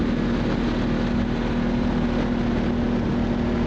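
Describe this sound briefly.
Speedboat engine running at a steady pitch, heard from on board, with the rush of wind and water.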